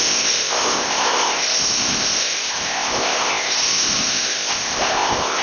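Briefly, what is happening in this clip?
Vacuum cleaner motor running with its floor head pushed back and forth over carpet and hard floor.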